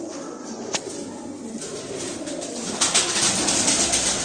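Domestic pigeons cooing in a low, rolling murmur. A click about a second in, and from about three seconds a louder rustling as a pigeon is handled close to the microphone.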